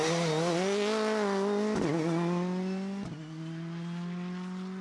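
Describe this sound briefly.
Citroën C3 Rally2's 1.6-litre turbocharged four-cylinder engine driven hard on a rally stage. Its pitch dips and climbs, with two sudden drops as it shifts up through the gears.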